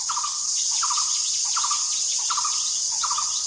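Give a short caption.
Blue-throated barbet calling.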